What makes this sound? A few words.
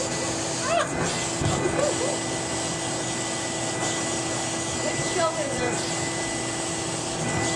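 vacuum cleaner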